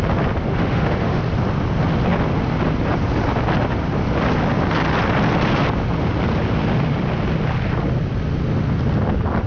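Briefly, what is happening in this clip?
Wind rushing over an action-camera microphone on a moving motorcycle, with a couple of brief gusts, over the steady low hum of a Royal Enfield Meteor 350's single-cylinder engine.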